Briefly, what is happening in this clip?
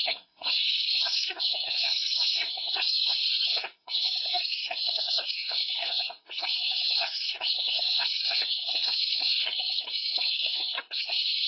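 Young black storks begging on the nest.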